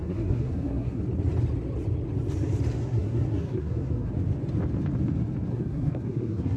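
Steady low rumble of a 6500 series diesel locomotive under way, heard from inside its cab, with engine drone and running noise. A few short clicks and rattles come through about one, two and four seconds in.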